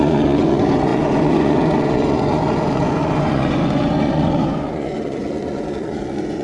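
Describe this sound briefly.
Simulated engine sound from an onboard sound module on a Traxxas TRX6 Mercedes G63 6x6 RC crawler, running steadily with small rises and falls in pitch as the throttle changes.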